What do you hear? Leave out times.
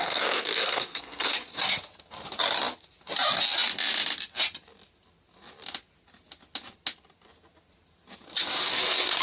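Latex 260 modelling balloons being twisted and wrapped by hand, latex rubbing and squeaking against latex in long stretches of dense scratchy noise, with a couple of short pauses in the handling.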